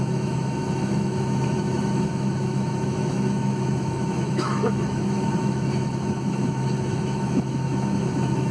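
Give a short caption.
Steady cabin noise inside a Boeing 757-200 taxiing on idling engines: a deep even hum with a thin steady whine above it.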